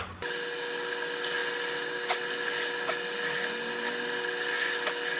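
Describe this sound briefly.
Benchtop drill press running, its motor giving a steady whine with scattered small clicks as the twist bit drills into a wooden block clamped in the vise.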